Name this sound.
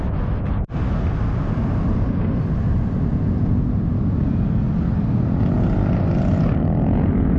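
wind noise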